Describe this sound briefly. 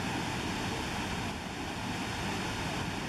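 Waterfall water rushing in a steady, unbroken noise.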